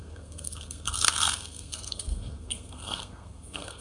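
Person crunching and chewing toasted bread crust, with a few crisp crunches, the loudest about a second in, over a low steady hum.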